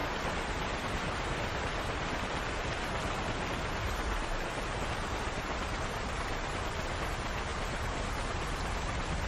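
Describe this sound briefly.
Continuous, even rushing noise like heavy rain or falling water, a steady white-noise style soothing sound for calming a colicky baby.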